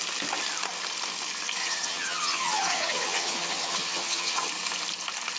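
Walleye fillets frying in butter in a small nonstick pan: a steady sizzle with constant crackling pops. About one and a half seconds in, a faint tone glides downward for about a second.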